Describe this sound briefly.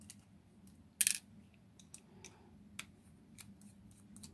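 Small metal clicks and scrapes as a screwdriver works on a Ruko 600 lock cylinder, with a few louder clacks.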